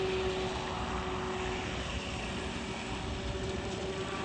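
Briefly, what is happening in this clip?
Proboat StealthWake 23-inch deep-V RC boat's brushed electric motor whining at a steady pitch as the boat runs in tight circles at speed on its stock NiMH pack, with an even hiss underneath.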